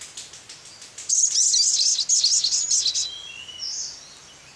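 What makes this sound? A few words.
sunbird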